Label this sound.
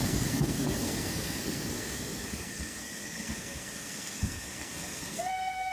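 steam locomotive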